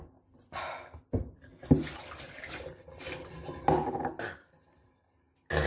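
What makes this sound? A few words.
water tap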